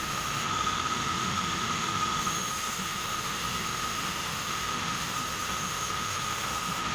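Large vertical band saw running steadily with a constant high whine as reclaimed wooden boards are fed through the blade.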